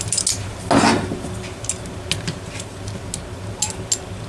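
Light metallic clicks and clinks of a chainsaw clutch drum and shoes being handled, with a louder knock about a second in, as the freshly epoxied clutch shoe is set into the drum to be clamped.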